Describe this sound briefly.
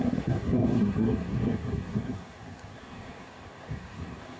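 Wind gusting against the microphone.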